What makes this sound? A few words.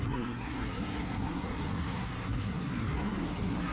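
airplane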